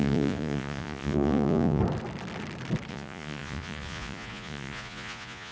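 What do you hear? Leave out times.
Rain falling steadily under a thunderstorm.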